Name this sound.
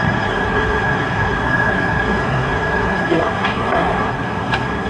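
glassware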